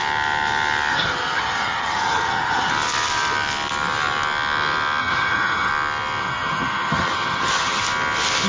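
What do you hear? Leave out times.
Small handheld electric clippers buzzing steadily as they trim the wool around a sheep's tail and hind leg, the final grooming touches before showing.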